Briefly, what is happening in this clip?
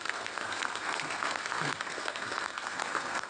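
Audience applauding, with many individual sharp claps standing out over the steady clapping.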